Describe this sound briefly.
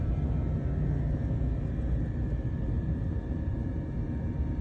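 Airliner engines at takeoff power, heard from inside the cabin: a loud, steady rumble with several steady whining tones over it.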